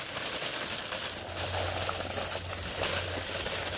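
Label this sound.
aluminium foil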